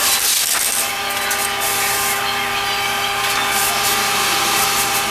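Aerosol spray paint can hissing as graffiti is painted, loudest in a burst about half a second in, then fainter. A steady background hum with a few steady tones runs underneath.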